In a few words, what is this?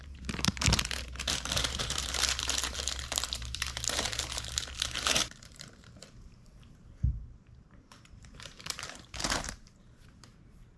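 snack bag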